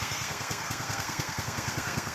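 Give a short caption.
An engine running steadily at idle, heard as a rapid, even low pulsing.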